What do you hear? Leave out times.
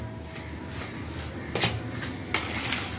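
Hands mixing and squeezing raw minced meat in a bowl.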